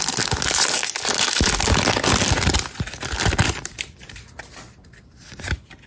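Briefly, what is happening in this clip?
Foil Magic: The Gathering booster pack wrapper being torn open and crinkled by hand.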